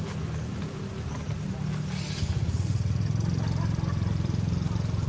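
A vehicle engine running with a low, steady rumble that gets louder about halfway through.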